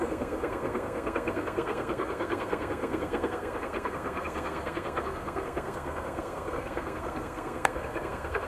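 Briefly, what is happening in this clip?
Steam locomotive hauling a passenger train up a gradient, its exhaust and the train's running growing louder as it approaches.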